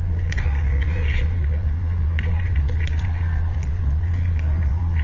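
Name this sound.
hum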